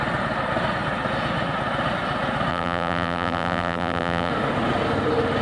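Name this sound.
motorcycle engine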